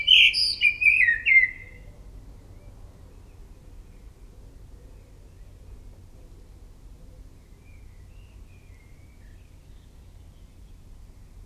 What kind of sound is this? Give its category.
Soundscapes > Nature